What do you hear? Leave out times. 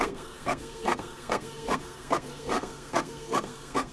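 A printer printing a page.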